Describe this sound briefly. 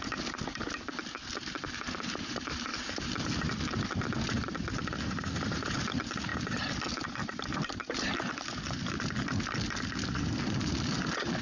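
Mountain bike rattling and clattering without let-up as it descends a rough forest trail, with a low rumble of wind on the microphone over long stretches.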